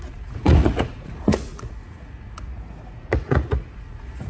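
A handful of dull thumps and knocks. The loudest comes about two-thirds of a second in, another follows about one and a half seconds in, and a quick run of three comes near the end.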